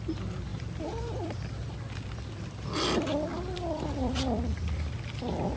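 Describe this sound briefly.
Cats meowing and yowling in wavering calls.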